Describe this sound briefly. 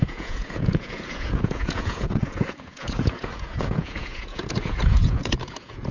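Steps crunching and thudding through snow in an uneven walking rhythm.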